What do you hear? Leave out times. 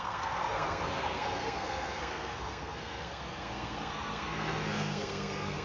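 BMW G 310 RR motorcycle's single-cylinder engine running through an aftermarket exhaust, a steady low engine note under a wash of wind and road noise.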